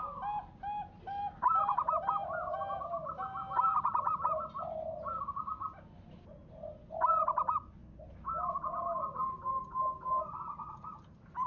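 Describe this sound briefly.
Zebra dove (perkutut) cooing.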